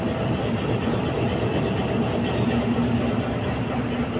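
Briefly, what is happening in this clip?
Pakistan Railways HBU-20 diesel-electric locomotive idling at a standstill, heard close up: a steady engine drone with a low hum.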